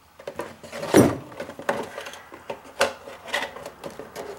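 Hands handling a boxed suspension part and its cardboard packaging: a few short knocks and rustles, the loudest about a second in.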